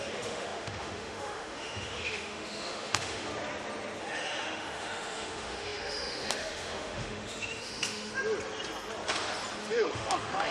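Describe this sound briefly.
Badminton court shoes squeaking and thudding on a wooden sports-hall floor during footwork, with a few sharp knocks, all ringing in a large hall.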